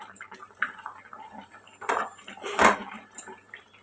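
Milky vegetable curry simmering in a kadai, its bubbles popping as soft, irregular ticks, with two louder pops or knocks about two and three seconds in.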